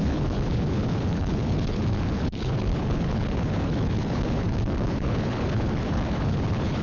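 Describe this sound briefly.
Wind rushing over the rider's camera microphone, loud enough to overload it, over the steady drone of a Yamaha R3's 321 cc parallel-twin engine cruising at speed.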